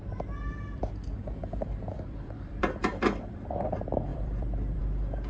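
Metal clicks and knocks as a steel retaining bracket is worked into place on a photocopier's rear frame, with a sharp cluster of clicks past the halfway mark. A short high-pitched squeal sounds about half a second in.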